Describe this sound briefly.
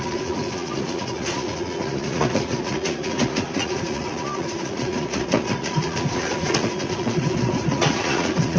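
Electric ice block crusher running with a steady motor hum and a dense, continuous rattle, with a few sharp knocks along the way.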